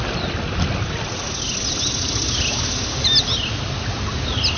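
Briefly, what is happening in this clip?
Killdeer calling.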